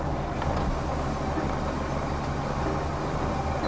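Off-road 4x4 engine idling steadily, a low even hum.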